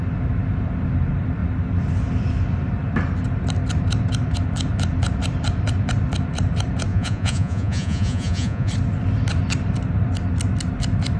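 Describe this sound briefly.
Cuticle nippers snipping at the skin around a fingernail.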